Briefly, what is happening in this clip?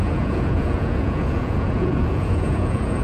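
New York City Subway train running along elevated track, heard from inside the lead car: a steady low rumble of wheels on rail.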